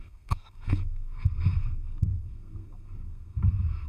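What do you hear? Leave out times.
Kayak paddling picked up by a chest-mounted camera: many irregular knocks and clicks from the paddle and plastic hull over a muffled low rumble of water and movement that swells and fades with the strokes.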